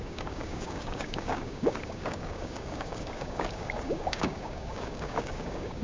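Water lapping around a small sailboat's hull, with scattered small plops and drips. A few of them bloop up or down in pitch, and a sharper plop comes near the end.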